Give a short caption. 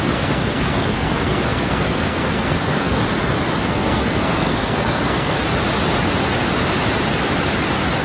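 Whitewater rapids of a glacier-fed mountain river rushing over and between marble rocks.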